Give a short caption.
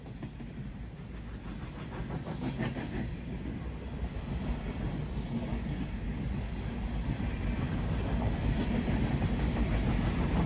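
Freight cars of a long Florida East Coast freight train rolling past on the rails.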